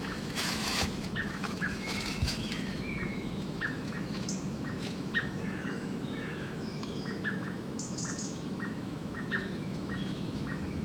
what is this
Soundscapes > Nature
030 BAMBOO BLACKBIRD BIRDS WIND
bamboo, birds, blackbird, wind